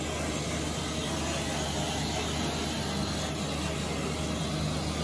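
Work truck's engine running steadily, a low hum under a wash of noise, while its winch line draws old underground power cable up out of the vault.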